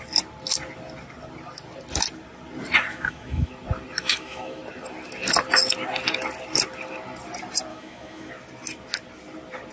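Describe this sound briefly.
Metal tweezers tapping, clicking and scraping against a phone's logic board, screws and metal frame: irregular small sharp ticks.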